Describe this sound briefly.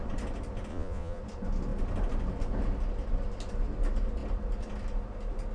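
Tram running along city track, heard from inside the driver's cab: a low rumble of wheels on rails that swells and eases, a steady hum, and scattered clicks and knocks as the wheels cross rail joints and track crossings.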